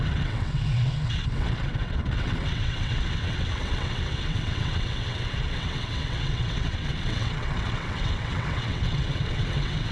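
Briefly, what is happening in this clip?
Aircraft engine drone and wind rushing through the open jump door.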